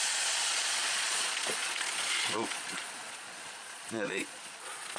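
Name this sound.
bubbling liquid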